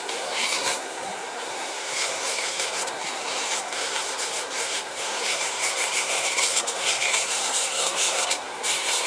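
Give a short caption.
Electric nail drill with a sanding band bit grinding down an acrylic nail in repeated passes, the high gritty sanding sound breaking off briefly each time the bit lifts, over a steady motor hum.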